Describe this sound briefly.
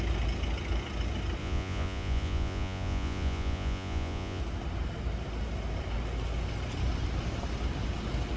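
City street traffic.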